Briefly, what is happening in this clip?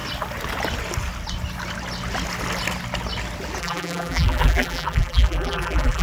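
Lake water lapping and splashing against a concrete seawall, with a faint steady hum throughout.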